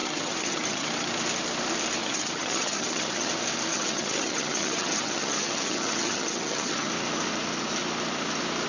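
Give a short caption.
Harbor Freight Central Machinery portable band sawmill making a cut through a log: its gas engine runs at speed while the band blade saws through the wood as the saw head is pushed along the track.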